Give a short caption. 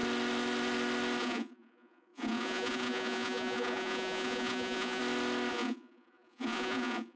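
Union Pacific Big Boy 4014's steam whistle blowing three blasts.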